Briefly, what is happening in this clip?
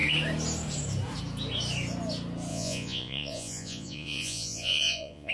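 Red-whiskered bulbul singing short, quick warbled phrases in several bursts.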